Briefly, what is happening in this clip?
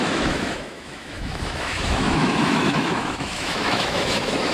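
Wind buffeting the camera microphone and the rider's edges scraping over packed snow on a downhill run. The hiss swells again and again with the turns and grows stronger.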